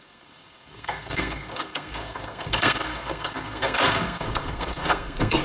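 Keys jangling and clicking in a door lock as a door is unlocked and opened: a faint run of irregular clicks and rattles starting about half a second in, over a low rumble.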